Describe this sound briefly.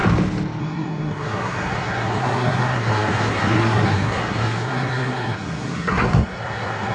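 Powerboat engines running at speed over rushing water.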